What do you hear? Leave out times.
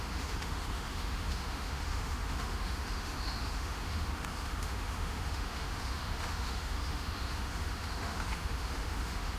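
Nature-sound recording of steady rainfall.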